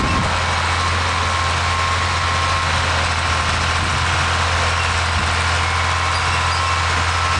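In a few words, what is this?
tractor engine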